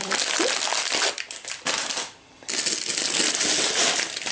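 Plastic food packaging crinkling and rustling as it is handled, starting with a clear bag of dry broth mix (pearl barley and dried peas). It breaks off briefly about two seconds in, then goes on.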